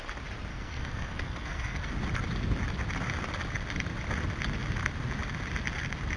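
Wind rumbling on the microphone of a camera on a moving mountain bike, with scattered ticks and rattles from the tyres rolling over gravel and the bike jolting on the rough track.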